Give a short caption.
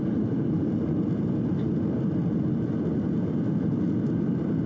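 Jet airliner cabin noise in flight: the engines and rushing air heard from a window seat, a steady low noise that stays even throughout.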